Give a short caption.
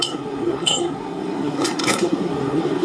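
Hand hammer striking a steel sword blade on an anvil.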